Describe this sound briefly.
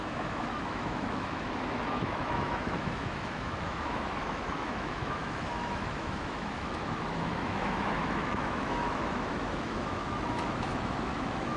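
Steady city road traffic, cars and vans driving past, growing gradually louder as a tram draws near on the street-running track.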